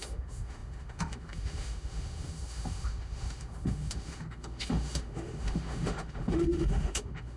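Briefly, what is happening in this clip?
Folding e-bikes being handled and shifted in a storage bay.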